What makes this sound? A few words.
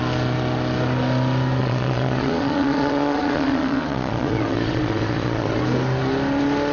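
fire pump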